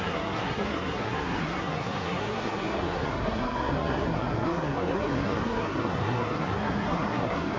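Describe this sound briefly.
Surf breaking and washing up a sandy beach, a steady rush of noise, with wind blowing on the microphone.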